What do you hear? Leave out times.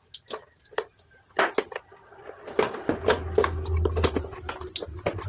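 Plastic clicks, knocks and rattles as the stock air cleaner box of a Suzuki Raider 150 Fi is worked loose by hand and lifted out of the frame, in irregular scattered bursts.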